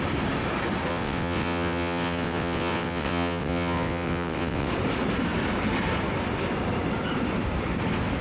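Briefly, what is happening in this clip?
Container freight train's flat wagons rolling past, a steady rumble with wheels clacking over rail joints.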